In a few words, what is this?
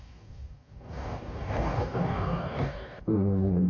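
keyboard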